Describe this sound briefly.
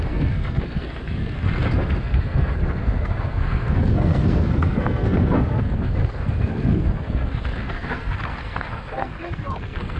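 Mountain bike descending a loose, rocky trail: a steady rush of wind over the helmet camera's microphone, with tyres crunching over stones and frequent clatters and knocks as the bike hits rocks.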